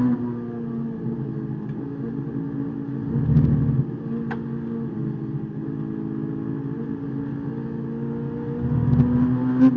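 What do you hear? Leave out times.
Honda S2000 race car's four-cylinder engine heard from inside the cabin, its note climbing under acceleration and dropping back several times as the car works through corners.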